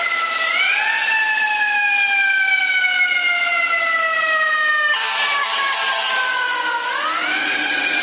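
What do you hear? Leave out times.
Fire engine siren wailing. It rises quickly, falls away in a long slow glide.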